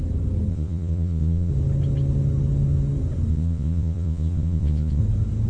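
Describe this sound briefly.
Low, steady engine rumble from a distant motor.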